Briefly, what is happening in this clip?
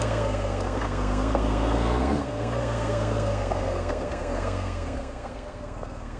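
BMW R1250 GS Adventure's boxer-twin engine under way, its revs rising and falling again and again with the throttle.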